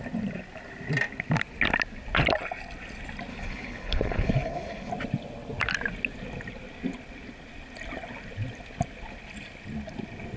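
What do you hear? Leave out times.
Muffled underwater water noise picked up through a submerged camera: gurgling and bubbling.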